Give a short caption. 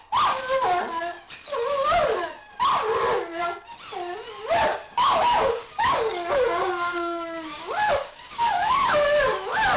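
Weimaraner howling and whining in a long run of high, wavering cries that slide up and down in pitch.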